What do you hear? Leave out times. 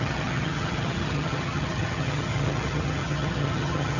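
City street traffic of motorbikes and cars passing close by.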